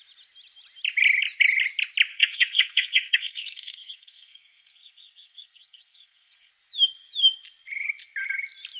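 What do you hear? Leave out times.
Songbirds singing in woodland: repeated phrases of quick trilled notes from more than one bird.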